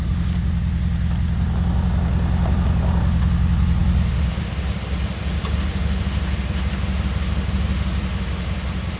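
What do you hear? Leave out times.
Chevrolet Silverado pickup's engine running at idle, rising briefly in speed a few times as the truck creeps forward onto a plastic leveling block under its front tire.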